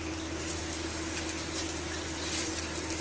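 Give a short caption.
Dosa sizzling steadily on a hot tawa, with faint crackles and a steady low hum underneath.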